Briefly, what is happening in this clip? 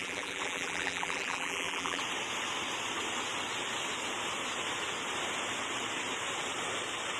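Water gushing through the open paddles of a canal lock gate into the lock chamber.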